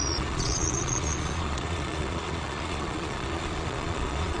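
Steady low rumble of road traffic from a busy road close by.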